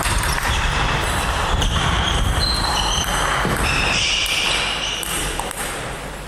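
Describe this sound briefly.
Table tennis ball being played in a rally: sharp clicks as it strikes the bats and the table, with a short pause as a point ends and the ball is fetched.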